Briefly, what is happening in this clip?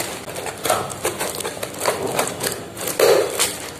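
A cardboard parcel and its plastic packing being handled and cut open with scissors: irregular crinkling and rustling with sharp clicks.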